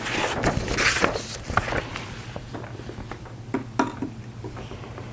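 Light handling noise: a soft rustle, then a few small clicks and taps of 3D-printed plastic clock parts being picked up and fitted onto the frame.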